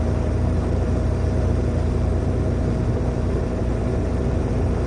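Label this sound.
utility vehicle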